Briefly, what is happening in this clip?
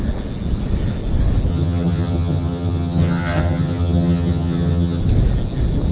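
Wind buffeting the microphone as a steady low rumble.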